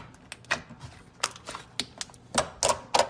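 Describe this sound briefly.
Soft slime squeezed, poked and folded by hand, with trapped air popping out in sharp, irregular clicks that come in quick flurries at times.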